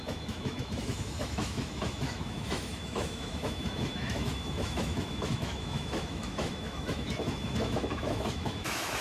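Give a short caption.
Rajdhani Express passenger train running on the rails, with the wheels clattering steadily over the track and a thin high squeal held for most of the time.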